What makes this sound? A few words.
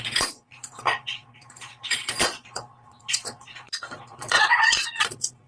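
rotary tool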